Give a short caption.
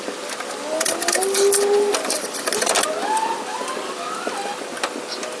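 Mostly near silence, with a few faint clicks and knocks from hand work on a wooden motor mount.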